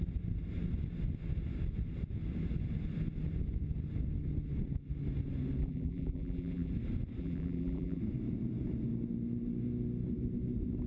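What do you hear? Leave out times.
2005 Honda CBR600RR's inline-four engine running hard at track speed, with wind rush. The engine note climbs slowly and dips briefly a few times as the throttle is eased between pulls.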